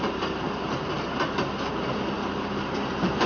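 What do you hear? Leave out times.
Rail motorcar (speeder) running along the track: a steady engine note under a dense rushing noise, with the wheels clicking over the rail joints.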